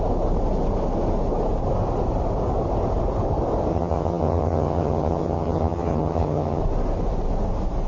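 A loud, steady rushing noise with its weight in the low and middle range and no clear tone; it thins out near the end.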